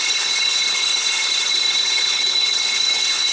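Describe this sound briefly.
Sukhoi Su-30SM's AL-31FP turbofan engines running with a loud, steady high-pitched whine over a rush of hiss.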